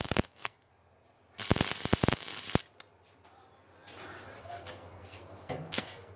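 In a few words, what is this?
welding arc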